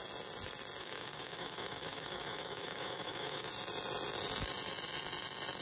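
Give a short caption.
Welding arc of an automatic longitudinal seam welder running steadily along a tank seam: a continuous hiss, strongest in the high range, with a hum underneath and a couple of faint low thumps.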